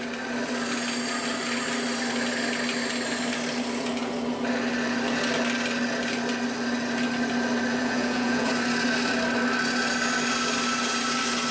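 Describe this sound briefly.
Bandsaw running and cutting wood: a steady motor hum under the continuous rasp of the blade in the cut.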